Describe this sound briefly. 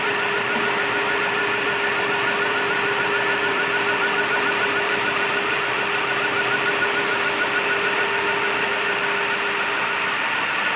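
Fire engine's motor running loudly and steadily, a constant drone with a steady hum.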